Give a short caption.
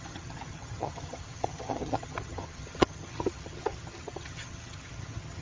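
Shrimp cooking in a foil-lined pan over a wood-burning camp stove.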